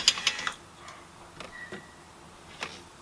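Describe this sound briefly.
A series of clicks and knocks from the RV's entry door latch and handle being worked from inside.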